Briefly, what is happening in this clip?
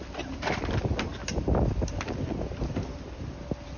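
Low steady rumble of a parked team coach's engine running, with irregular knocks and scuffs from people walking past carrying bags, boxes and a wheeled cooler.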